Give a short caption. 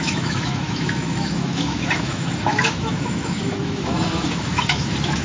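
Water splashing and dripping in a large stainless-steel bowl as hands stir and lift noodles soaking in cold water, with scattered small splashes and drips.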